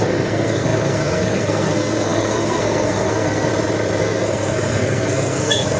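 A motor running steadily with an even, unchanging hum.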